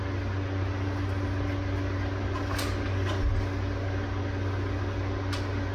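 Steady machine hum with a held low tone, with a few faint clicks and one soft low bump about midway.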